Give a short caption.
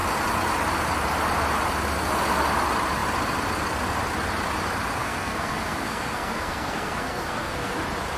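City road traffic: a queue of cars and a bus running along a street.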